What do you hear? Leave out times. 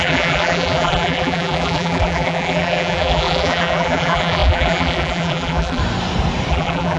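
Jet engines of an ANA airliner running on the runway: a steady rush and whine with an uneven low rumble underneath.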